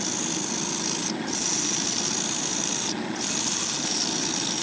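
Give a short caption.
Wood lathe running while a turning gouge cuts a spinning blank of glued wooden rings, a steady scraping, hissing cut over the motor's hum.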